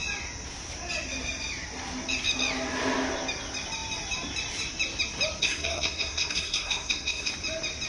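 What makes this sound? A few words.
bird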